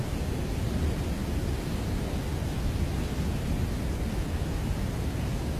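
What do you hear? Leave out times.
Steady, even rushing noise, strongest in the deep low end, with no tones or rhythm in it.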